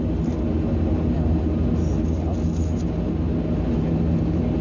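British Aerospace ATP's Pratt & Whitney Canada PW126 turboprop engine and propeller running steadily, heard from inside the passenger cabin as a loud, even drone made of several low hums.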